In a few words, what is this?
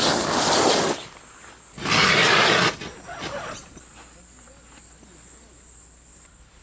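tent fabric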